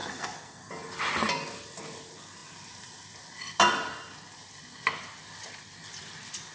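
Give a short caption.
Spoon stirring food frying in a stainless steel pot: irregular clinks and scrapes of the utensil against the pot over a light sizzle.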